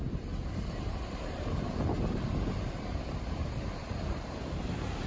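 Wind buffeting the microphone in gusts, over the wash of surf breaking on the shore.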